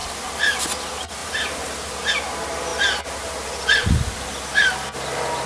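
Eurasian griffon vulture chick begging for food with a short, high call repeated a little more than once a second. A low thump comes about three and a half seconds in.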